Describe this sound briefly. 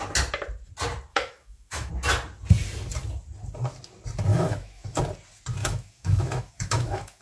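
A wooden spoon scraping and knocking against a fine stainless-steel mesh sieve as blended strawberry purée is pressed through it into a steel pot, straining out seeds and lumps: many short scrapes and taps.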